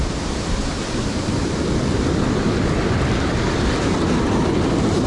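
Rough sea surf breaking and washing up a sandy beach, a steady rushing noise that swells a little about four and a half seconds in, with wind buffeting the microphone.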